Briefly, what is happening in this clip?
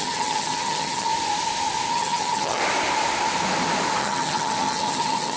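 Steady rushing of water.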